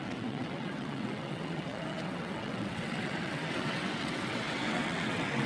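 Steady road-traffic noise from vehicles at an airport kerbside, swelling a little in the second half as if a vehicle passes.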